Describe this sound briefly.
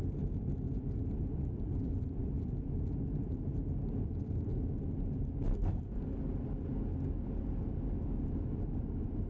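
Steady low rumble of a car's engine and tyres on the road, heard from inside the cabin while driving.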